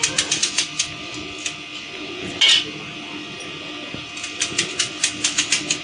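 Kitchen knife slicing through a red onion held in the hand, the blade crunching through the layers in two quick runs of crisp clicks. About two and a half seconds in there is one louder sharp knock with a brief ring.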